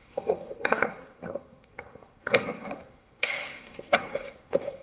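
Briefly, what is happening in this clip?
Metal hand tools and motorcycle engine parts clinking and knocking in an irregular run, some strikes ringing briefly; busiest in the first two-thirds.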